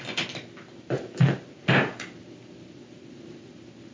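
King crab leg shell cracking and snapping in the hands as the meat is dug out: several short, sharp cracks in the first two and a half seconds, then quiet handling.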